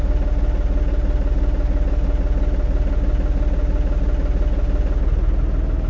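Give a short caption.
John Deere 5065E tractor's diesel engine running steadily at idle while its front loader lifts a hanging band saw.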